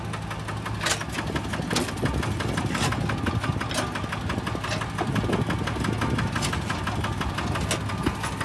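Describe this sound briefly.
Piquersa mini dumper's diesel engine idling steadily close by, with sharp knocks and clunks now and then as concrete blocks are loaded into its steel skip.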